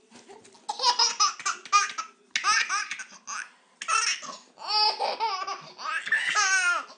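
Baby laughing on the changing mat in a run of high-pitched bursts, starting about half a second in.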